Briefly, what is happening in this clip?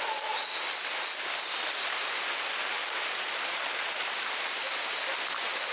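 Rainforest ambience.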